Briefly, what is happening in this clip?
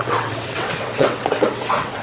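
Dogs eating moistened kibble from bowls: irregular chewing and crunching, with small clicks and clinks of food and teeth against the bowls.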